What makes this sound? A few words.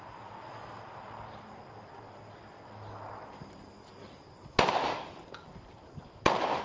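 shotgun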